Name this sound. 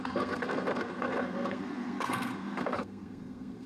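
mushrooms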